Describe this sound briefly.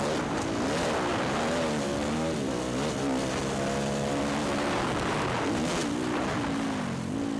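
Dirt bike engine heard from on board while riding a motocross track, revving up and dropping back again and again as the throttle opens and closes.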